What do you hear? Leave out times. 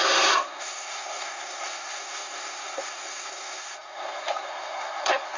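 Electric arc welding on a steel axle housing.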